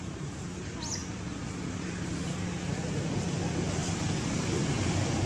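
Steady rumbling background noise with a low hum, growing slightly louder towards the end, with two faint short high squeaks, one at the very start and one about half a second in.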